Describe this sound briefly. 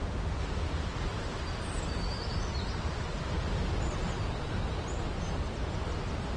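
Steady, loud rush of falling water, the roar of a large waterfall, with a few faint high chirps scattered through it.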